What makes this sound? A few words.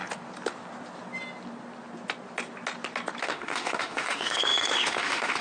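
clapping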